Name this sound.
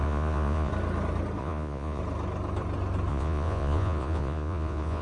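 tractor engine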